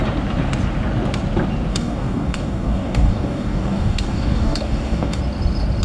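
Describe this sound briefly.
Diesel engines of trucks and excavators running at a mining site, a steady low rumble.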